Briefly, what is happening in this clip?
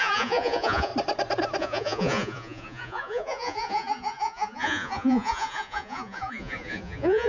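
A baby laughing in repeated bursts.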